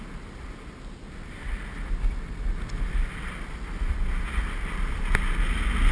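Snowboard sliding and scraping over packed, cut-up snow, with wind buffeting the camera's microphone. It grows louder from about three and a half seconds in, and there is one sharp click about five seconds in.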